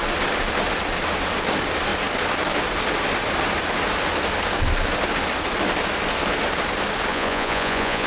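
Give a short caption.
Rain falling steadily, a continuous even hiss.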